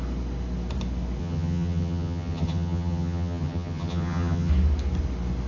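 A few faint computer mouse clicks, some in quick pairs, over a steady low electrical hum.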